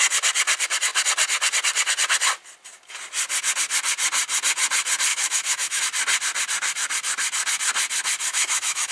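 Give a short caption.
100-grit sandpaper rubbed by hand along a soft cedar board, in fast, even back-and-forth strokes of scratchy rasping.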